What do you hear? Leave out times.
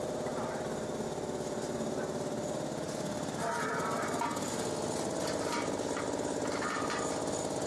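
Steady machinery drone in a workshop, several hum tones layered together, with occasional short metal knocks and clicks as a steel pipe is handled in the laser cutter's rotary chuck.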